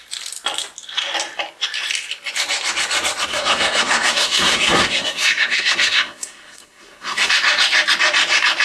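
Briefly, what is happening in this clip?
Abrasive paper rubbed rapidly back and forth by hand on the steel face of a hammer head, scouring off rust, in several spells broken by short pauses.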